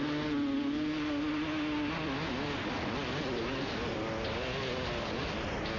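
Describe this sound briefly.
Honda CR250R two-stroke single-cylinder motocross engine under riding load.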